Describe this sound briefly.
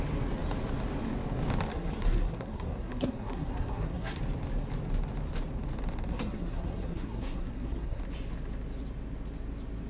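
Heavy motorhome on the road: a steady low engine and road rumble, with frequent small clicks and rattles.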